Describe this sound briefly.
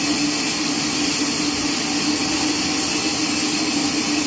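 Horizontal band sawmill running steadily as its blade cuts lengthwise through a neem log on the moving carriage, a constant hum with a hiss over it.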